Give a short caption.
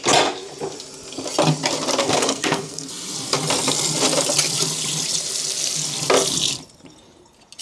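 Kitchen tap running into the sink while dishes are rinsed, with pots, plates and cutlery clattering against each other.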